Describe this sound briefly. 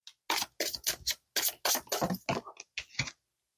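Tarot cards being shuffled by hand.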